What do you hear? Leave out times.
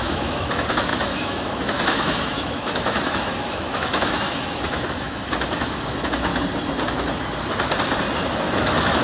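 Double-stack container cars of a CN intermodal freight train rolling past, a steady rumble with the clickety-clack of steel wheels on the rails.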